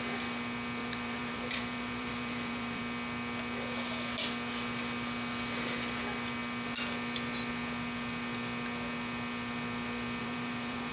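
Steady low electrical mains hum over quiet room tone. A few small clicks break it, the clearest about halfway through and a softer one a little later.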